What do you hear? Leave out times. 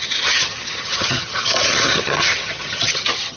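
A rolled craft canvas with its plastic cover being handled and unrolled.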